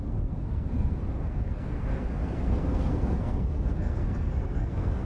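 Boeing 777-300ER's twin GE90 turbofans at takeoff thrust during the takeoff roll, a loud continuous rumble that brightens about one and a half seconds in. Strong wind buffets the microphone throughout.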